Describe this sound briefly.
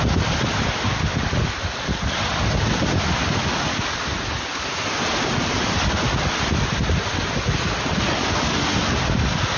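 Small lake waves breaking and washing against a rocky shore, with wind buffeting the microphone in uneven gusts.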